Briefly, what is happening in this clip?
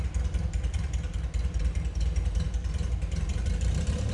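Air-cooled VW Type 1 flat-four engine, about 2 litres (90.5 mm bore × 78.5 mm stroke) with a W130 camshaft and Weber 48 IDA carburettor, running through a stainless Sebring-style exhaust.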